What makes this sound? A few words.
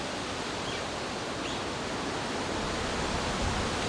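wind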